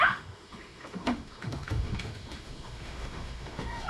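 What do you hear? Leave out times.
A dog whimpering.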